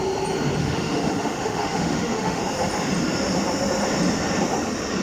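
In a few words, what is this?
train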